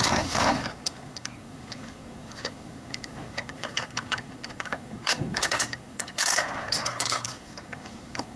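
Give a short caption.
Plastic blister packaging and cardboard being worked apart by hand to free a diecast model: irregular clicks, snaps and crackles.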